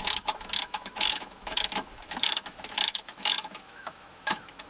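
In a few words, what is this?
ratchet wrench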